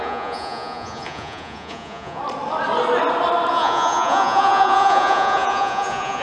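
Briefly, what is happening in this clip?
Indoor futsal play in an echoing hall: ball kicks and bounces, shoe squeaks and shouting voices.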